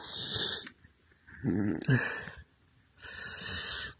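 Three heavy breaths close to the microphone, each about a second long, with a rough, rasping edge.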